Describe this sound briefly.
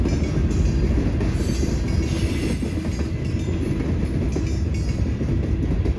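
Freight train cars rolling past close by: a steady, loud rumble with repeated clacking of wheels over the rail joints.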